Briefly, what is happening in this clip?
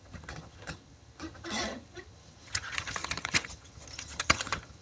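Plastic card sleeves and Pokémon trading cards being handled: irregular rustling and crinkling with light clicks and taps as a card is sleeved and set down among others.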